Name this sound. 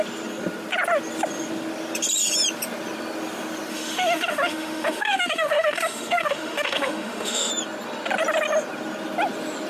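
bird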